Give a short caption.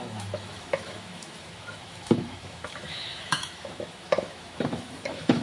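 Wooden slotted spatula stirring and scraping chopped garlic frying in oil in a nonstick grill pan, with irregular knocks against the pan over a steady sizzle. The garlic is being fried until toasted.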